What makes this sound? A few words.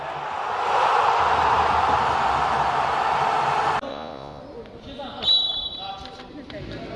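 football kick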